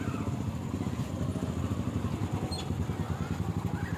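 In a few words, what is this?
motorcycle engine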